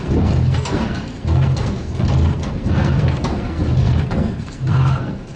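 A courtroom's walls, fixtures and furniture rattling and creaking under earthquake shaking, with a heavy, uneven knocking about once or twice a second.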